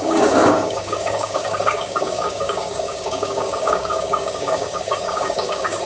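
Dalma (lentils and vegetables) simmering in an open aluminium pressure cooker on a gas burner: a steady bubbling with many small irregular pops, and a brief louder swell about half a second in.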